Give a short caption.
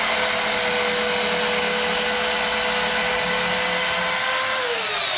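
Cheap handheld belt sander with an 80-grit belt grinding the aluminum bottom of a Sea-Doo ride plate.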